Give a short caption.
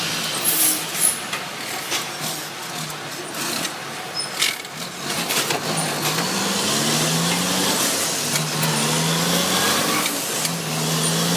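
International truck's Cummins L10 inline-six diesel pulling a load of lumber, accelerating up through the gears of a 10-speed transmission, heard from the cab.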